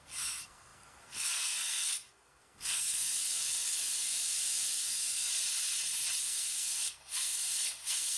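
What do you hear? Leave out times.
Steam hissing hard from a steam injector on a fire-tube boiler while it is being started, the steam spilling out around its overflow before it takes up water.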